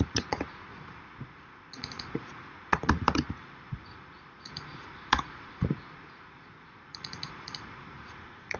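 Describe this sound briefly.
Computer keyboard typing in quick runs of keystrokes.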